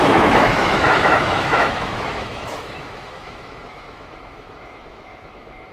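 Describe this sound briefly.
Container freight train hauled by an EF210 electric locomotive passing close by: a steady rumble of wheels on rail with irregular clicks and clatter over the rail joints.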